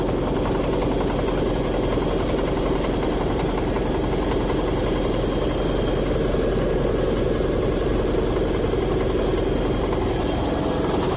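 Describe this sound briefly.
Bell 412 helicopter heard from inside the cockpit: its twin turboshaft engines and main rotor running steadily, with a high thin whine over the drone, during the approach to a ship's helideck.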